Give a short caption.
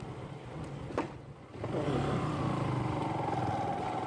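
Motorcycle engine running while riding, with road noise.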